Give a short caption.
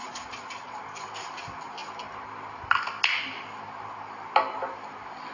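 Make-up items being handled.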